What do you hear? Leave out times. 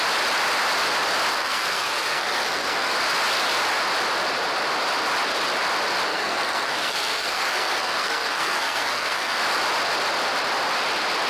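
Loud, steady rush of airflow over the onboard camera of a radio-controlled model plane in fast flight: wind noise with no motor tone.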